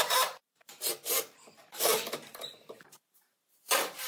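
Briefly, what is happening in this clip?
Hand work on wood: quick, repeated rasping, rubbing strokes, in short stretches that cut off abruptly.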